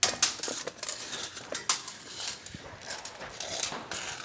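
Steel tape measure blade being drawn out and slid across a concrete floor: an uneven run of scrapes and clicks, sharpest just after the start and again about two seconds in.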